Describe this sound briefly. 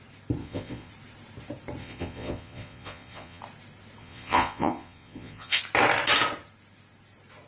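A knife prying plastic parts out of a brass water-meter body, giving scattered sharp clicks, clinks and scrapes of metal on plastic and brass. The clicks come in clusters.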